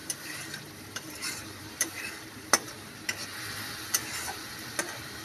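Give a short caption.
Onion-and-tomato masala sizzling in a steel kadai as a metal spatula stirs and scrapes it.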